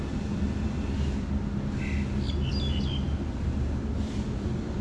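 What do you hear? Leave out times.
GEPRC CineLog35 ducted FPV quadcopter flying, its motors and propellers whining and sweeping up and down in pitch as the throttle changes.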